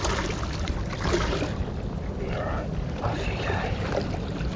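Small waves sloshing against shoreline rocks, with irregular splashes from hands in the shallow water, over a steady low rumble of wind on the microphone.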